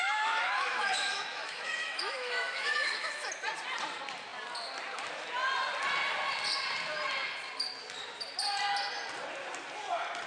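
A basketball being dribbled on a hardwood gym floor amid the shouting voices of players and spectators, echoing in the large hall.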